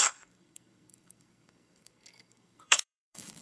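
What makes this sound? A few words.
human voice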